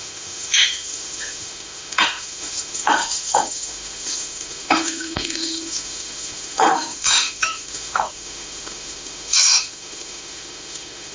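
Stainless steel slotted spatula scraping and knocking against a stainless steel kadai as shallots and turmeric are stirred in hot oil: about ten separate strokes, the longest scrape about nine and a half seconds in, over a faint sizzle of frying.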